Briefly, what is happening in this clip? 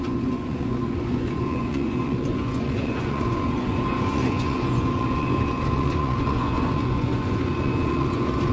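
Asphalt plant machinery running: a steady loud drone with a low rumble and several held whining tones.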